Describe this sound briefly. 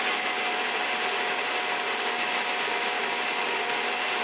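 High-speed blender motor running steadily at speed, blending a thick, creamy sauce.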